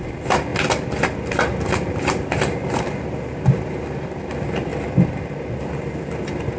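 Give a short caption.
Tarot deck being shuffled by hand, faint and intermittent: scattered sharp card clicks.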